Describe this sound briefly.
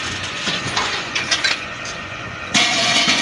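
Metal clanking and scraping from a steel wheel-and-lever bending jig as a metal strip is bent around the wheel, over a steady machine hum.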